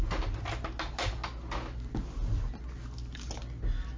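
A shrink-wrapped cardboard box of trading cards handled on a table: a soft thump at the start as it is set down, then a few sharp clicks and crinkles of fingers working at its plastic wrap.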